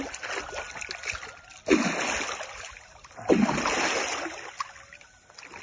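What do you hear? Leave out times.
Hooked fish splashing and thrashing at the water's surface as it is played in.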